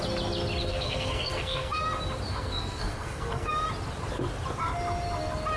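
Chickens clucking, with short calls repeating about every two seconds. A single sharp click comes about four seconds in.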